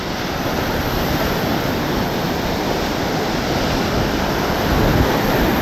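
Sea surf washing on the shore with wind buffeting the microphone: a steady rushing noise.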